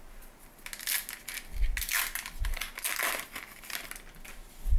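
Foil wrapper of a Topps Gypsy Queen baseball card pack crinkling and tearing as it is ripped open, in several crackling bursts, with a few soft handling bumps.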